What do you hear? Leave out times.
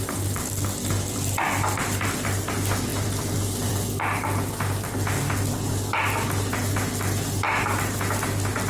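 Chef's knife chopping spring onions on a plastic cutting board in short runs of quick taps, over a steady sizzle of food frying in a pan and a steady low hum.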